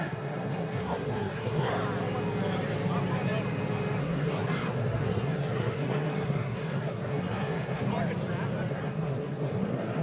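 A vehicle engine running steadily with a low, even rumble, with indistinct voices of people around it.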